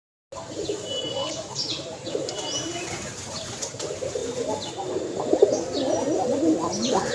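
Rock pigeons cooing, several at once, growing louder toward the end, with short high chirps from small birds and a few wing flaps.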